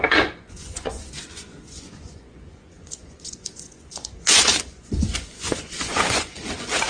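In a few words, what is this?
packing wrap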